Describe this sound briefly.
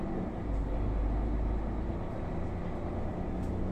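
Solaris Urbino 15 city bus engine running steadily.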